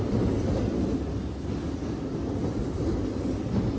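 Kyoto Municipal Subway Karasuma Line train moving slowly along the station platform: a steady low rumble of wheels and traction motors.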